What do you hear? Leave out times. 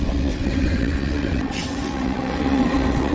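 Diesel-hauled freight train passing close by.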